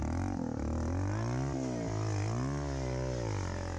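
Motorcycle engine revving up and falling back about three times in a row as the bike labours over a steep, rough dirt trail. The rider is fighting for grip and balance to get it through.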